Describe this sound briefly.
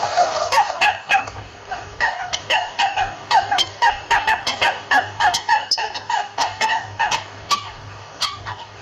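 American coots calling.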